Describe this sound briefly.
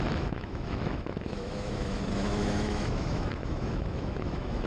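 Suzuki RM125's two-stroke single-cylinder engine revving hard, its pitch climbing and dropping over and over as the rider shifts through the gears, with wind noise on the microphone.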